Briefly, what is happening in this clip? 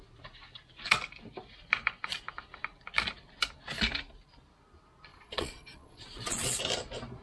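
Disassembly handling of a Minelab CTX 3030 metal detector's plastic housing and carbon-fibre shaft: a steady run of irregular clicks, knocks and taps.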